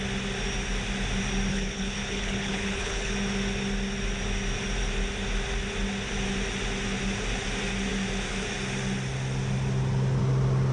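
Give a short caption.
Small single-engine plane's piston engine and propeller droning steadily in flight, under heavy wind rush through the open jump door.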